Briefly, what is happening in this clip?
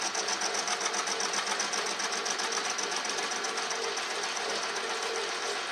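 10-inch Logan metal lathe running under power feed while a high-speed-steel tool bit takes a skim cut on a welded-up PTO gear part: a loud, steady machine sound with a fast, even ripple.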